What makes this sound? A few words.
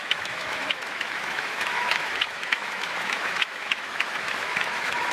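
audience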